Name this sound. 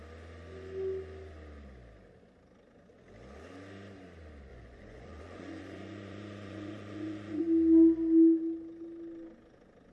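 car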